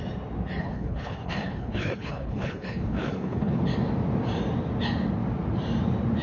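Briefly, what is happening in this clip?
Steady low rumble of a Peak 2 Peak gondola cabin travelling along its cable.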